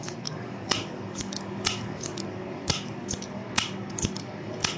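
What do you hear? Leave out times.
Retractable pen's push button clicked over and over by a thumb.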